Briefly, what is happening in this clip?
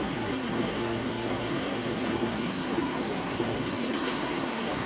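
Keisei 3700 series electric train standing at the platform with a steady hum from its equipment.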